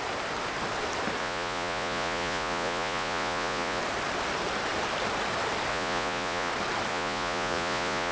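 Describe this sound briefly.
Mountain stream tumbling over rocks in a small waterfall.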